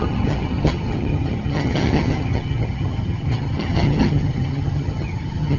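Toyama Chiho Railway 7000-series streetcar running away over the track. A low rumble is broken by a series of sharp clacks as its wheels cross the rail joints and junction crossings.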